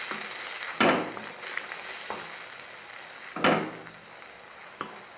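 Tomato pizza sauce sizzling in a nonstick pan as a wooden spatula stirs and scrapes through it, with two sharp knocks of the spatula against the pan, about a second and about three and a half seconds in.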